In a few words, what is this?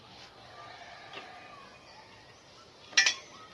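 bicycle repair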